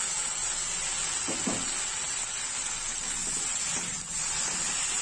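Boiled vegetables sizzling in hot mustard-oil tadka in a steel kadhai: a loud, steady hiss, with a spatula stirring them near the end.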